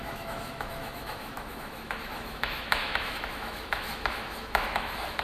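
Chalk writing on a blackboard: a string of light taps and short scratches as each letter is written. The strokes come more often in the second half.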